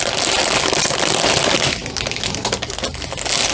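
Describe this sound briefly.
Small plastic bags of diamond-painting drills crinkling as they are handled and turned over.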